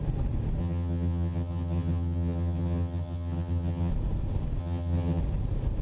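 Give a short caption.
Steady loud rumble of airflow and engine noise inside the Airbus A380 cockpit in flight.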